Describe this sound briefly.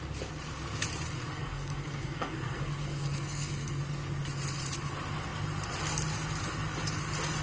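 Diesel engine of a JCB 3DX backhoe loader running hard at high revs while digging.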